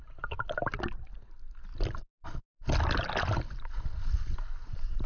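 Water heard through an underwater camera: muffled knocks and gurgling, a brief dropout about two seconds in, then loud splashing and sloshing of water against a fibreglass boat hull as the camera comes up at the waterline.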